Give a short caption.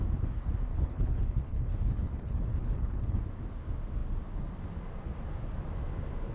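Car driving on city streets.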